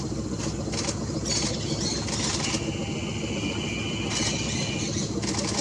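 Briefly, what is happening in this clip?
Boat engine idling steadily, with a high buzzing that comes and goes several times over it.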